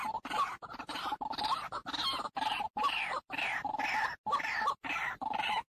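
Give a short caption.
Female white-breasted waterhen calling: a loud, rapid run of harsh croaking 'kruak' notes, each with a falling squeal on top, broken by brief gaps. It is the female's call used as a lure.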